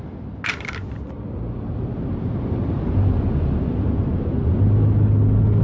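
Revolver hammer being cocked: a sharp metallic click about half a second in, followed by a low rumbling drone that slowly grows louder.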